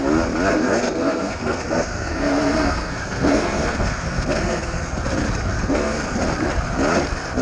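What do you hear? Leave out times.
Beta 250RR two-stroke enduro motorcycle engine at race pace, its pitch rising and falling over and over as the throttle is worked and gears are shifted, over a steady low rumble of wind and ground.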